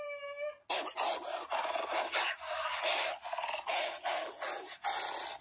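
A dog's whine falling in pitch, cut off about half a second in by a long rough stretch of dog snarling and growling like a dog fight.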